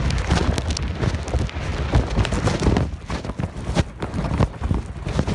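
Thunderstorm wind gusting hard against the microphone, with heavy rain and many sharp ticks of drops striking close by.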